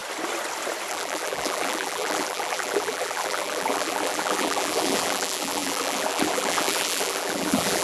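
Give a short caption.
Fast, rain-swollen creek water rushing steadily around people wading in it.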